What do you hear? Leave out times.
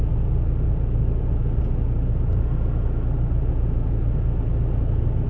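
Vehicle engine idling, heard from inside the stopped cab: a steady, unchanging low rumble.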